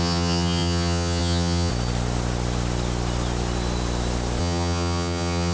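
Steady low electrical hum, a stack of even buzzing tones that is the loudest thing throughout. Over it, faint high whistled songbird notes in the first couple of seconds, with a trace again near the middle.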